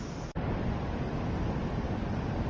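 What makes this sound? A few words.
stream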